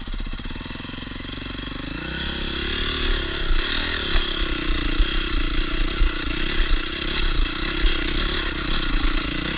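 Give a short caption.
Enduro dirt bike engine being ridden, its pitch rising and falling with the throttle.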